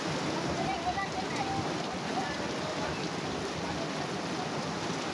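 Steady hiss of rain falling, with faint voices in the background.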